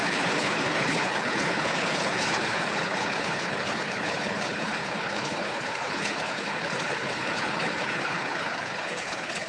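Large diesel tractor engine, the 19-litre Cummins of a Versatile eight-wheel-drive tractor, running steadily at idle and growing gradually fainter.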